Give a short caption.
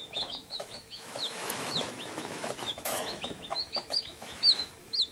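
Newly hatched Silkie chicks peeping.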